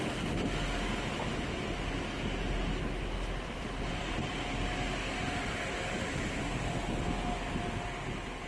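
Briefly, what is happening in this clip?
Train moving through the station: a steady rumble and rolling noise.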